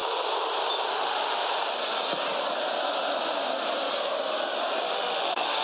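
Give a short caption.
Steady, even rushing ambient noise picked up by a pitch-side microphone at a football ground, with no clear voices standing out.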